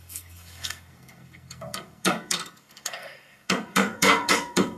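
Claw hammer tapping a washer onto a steel pin of a plow mount bracket, metal on metal: a few spaced taps, then a quick run of about seven taps near the end.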